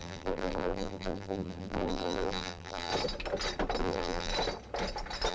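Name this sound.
glass bottles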